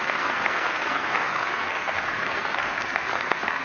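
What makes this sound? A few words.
applause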